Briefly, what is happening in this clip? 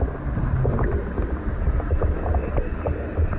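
Underwater sound muffled through a submerged camera housing in a large aquarium.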